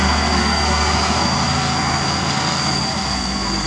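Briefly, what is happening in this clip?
Doosan DX225LC crawler excavator working.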